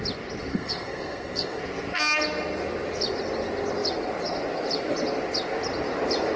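One short horn blast from an 060-EA (LE 5100 kW) electric locomotive, about one and a half seconds in, over the low rumble of the slowly approaching freight train. Short high chirps repeat throughout.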